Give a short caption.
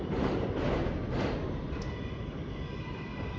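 An R188 subway train on the 7 line pulling out and running off into the tunnel.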